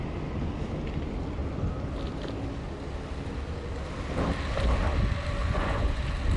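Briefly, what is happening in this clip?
Bicycle riding along a paved path: steady wind and tyre rumble.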